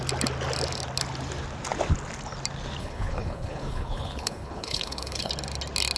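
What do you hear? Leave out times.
Fly reel's clicking drag buzzing in several short bursts as a hooked trout pulls line, over the steady rush of the river.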